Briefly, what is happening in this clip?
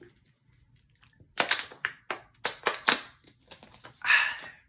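Plastic water bottle crackling and clicking in the hand as it is picked up, gripped and drunk from.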